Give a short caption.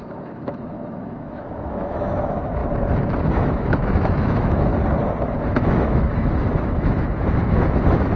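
Wind buffeting the microphone of an action camera on a longboard sailing rig, mixed with the longboard's wheels rolling over asphalt.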